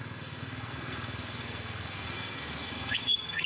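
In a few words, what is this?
leafbird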